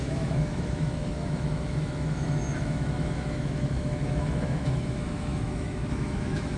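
Automatic CNC fabric-cutting machine with a vacuum table running: a steady low mechanical hum.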